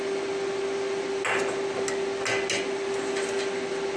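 Metal clacks of a spring-type welding ground clamp being snapped onto a piece of square steel tubing and set on the bench: one sharp clack, then two lighter ones about a second later. A steady hum runs underneath.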